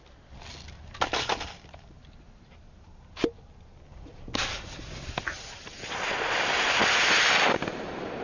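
Smoke grenade going off: a sharp crack about three seconds in, then a hiss as it burns and spews smoke, loudest for a couple of seconds near the end before settling to a steadier hiss.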